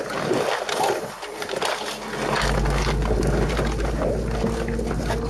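Sandwich paper wrappers rustling and small clicks of people eating. A low steady hum comes in a little under halfway through.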